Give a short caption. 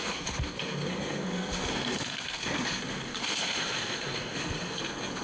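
Brushed 540 27T electric motor and gear drivetrain of a 1/10-scale Axial SCX10 III RC crawler whining, its pitch rising and falling with the throttle, with scattered sharp knocks and clicks.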